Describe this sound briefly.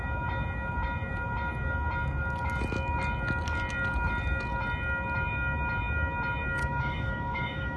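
Railroad crossing warning bell ringing steadily while the crossing lights flash and the gates are down, over a low rumble.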